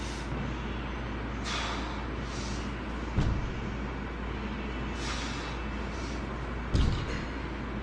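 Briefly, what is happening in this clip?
Deadlifting.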